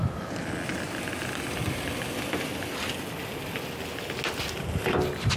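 Plastic body side molding being peeled off a pickup's door, its double-sided adhesive tape tearing away from the paint with a faint crackle, a sharp snap about four seconds in and a few smaller clicks just after.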